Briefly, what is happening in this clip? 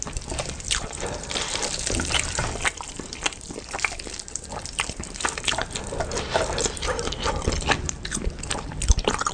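Close-miked eating of saucy spicy stir-fried ramen noodles (Samyang Haek Buldak): chopsticks lifting the noodles, wet slurping and chewing with many small sticky mouth clicks.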